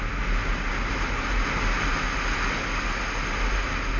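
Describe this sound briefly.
Steady wind rush over a helmet-mounted camera while riding a motorcycle, with the bike's engine running underneath.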